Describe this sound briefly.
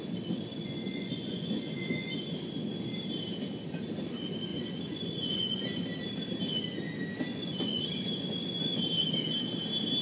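Passenger cars of the Ringling Bros. and Barnum & Bailey circus train rolling past, their wheels making a steady low rumble on the rails.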